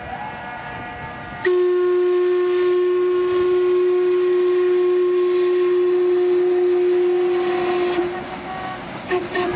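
Paddle steamer's whistle blowing: one long, loud, steady note that comes on sharply about one and a half seconds in and holds for about six seconds before stopping. A few sharp cracks follow near the end.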